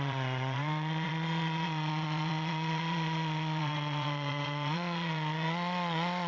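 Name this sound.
chainsaw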